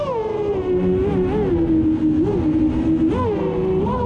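Six-inch FPV quadcopter's F80 2200KV brushless motors and propellers whining, heard from the camera on the quad. The pitch falls as the throttle comes off over the first two seconds, holds low, then rises briefly twice, the second time near the end, with throttle punches.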